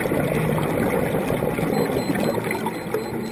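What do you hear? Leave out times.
Underwater bubbling from a scuba diver's regulator exhaust, heard through the camera housing.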